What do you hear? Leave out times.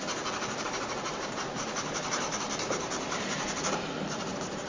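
Graphite pencil scratching steadily across drawing paper in quick shading strokes.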